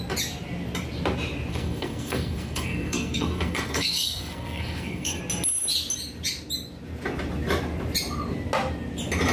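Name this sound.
hand tools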